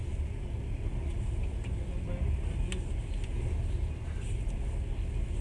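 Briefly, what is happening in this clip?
Passenger train running at speed, heard from inside the carriage: a steady low rumble with scattered light clicks and rattles.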